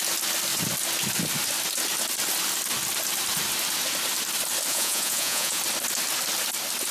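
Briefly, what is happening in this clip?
Heavy tropical-storm rain falling steadily on trees, leaves and a waterlogged lawn, with a dense patter of individual drops.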